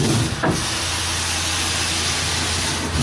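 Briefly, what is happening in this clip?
Carpet-cleaning extraction wand drawn over carpet in repeated strokes, against the steady hiss of the machine's suction.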